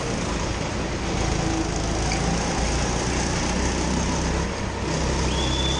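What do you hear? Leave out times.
Small go-kart engine running hard, heard from on board the kart, its pitch rising and falling as it accelerates and lifts through the corners.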